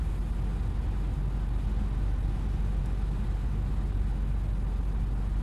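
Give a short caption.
Steady low drone of a vehicle cruising on a highway, engine and tyre noise heard from inside the cabin.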